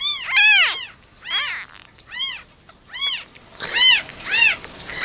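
Very young bottle-fed kitten mewing again and again, about one high-pitched cry a second, each cry rising and then falling in pitch.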